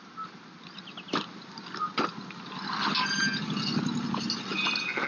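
Background ambience of scattered light clicks and short glassy clinks, with a soft low hum that swells in the second half.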